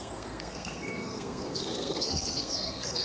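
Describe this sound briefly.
Small birds chirping and twittering in several bursts over a steady outdoor background hiss.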